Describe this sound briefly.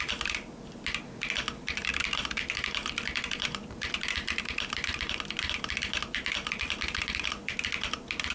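Typing on a freshly built Keychron Q1 Pro, an aluminium-cased hot-swap mechanical keyboard: rapid clacking keystrokes in quick runs with short pauses.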